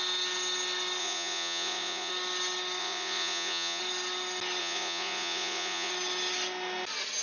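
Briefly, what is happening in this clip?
Band saw running with its steady motor hum while the blade cuts a curve through a thick pine rocker blank, a continuous rasping cutting sound.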